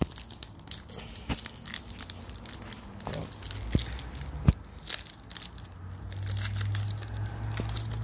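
Foil wrapper of an Upper Deck hockey card pack being torn open and handled, crinkling and crackling, with a few sharper clicks. A low steady hum comes in near the end.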